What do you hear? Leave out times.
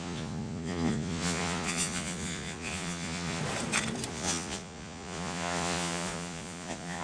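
Clinks, knocks and scrapes of metal cookware being handled on a Firebox folding wood-burning twig stove: a pot lifted off and set back, a pan lid lifted off.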